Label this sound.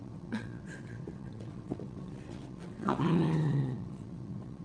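dog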